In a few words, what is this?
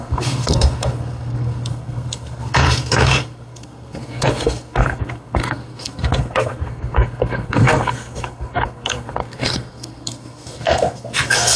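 water pump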